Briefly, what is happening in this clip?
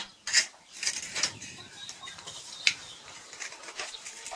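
Scattered clicks and knocks of an angle grinder with a homemade cutting disc being handled and set down among tools; the grinder is not running.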